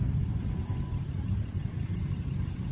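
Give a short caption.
Engine running with a low, steady rumble.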